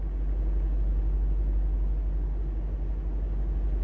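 Steady low rumble of a truck's diesel engine running, heard from inside the cab.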